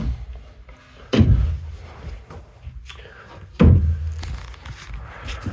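Two dull thuds about two and a half seconds apart, each with a short low rumble after it, with faint rustling and small ticks between.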